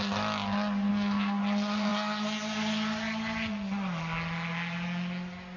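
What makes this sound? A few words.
rally car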